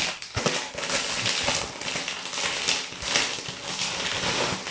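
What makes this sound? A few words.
plastic wrapper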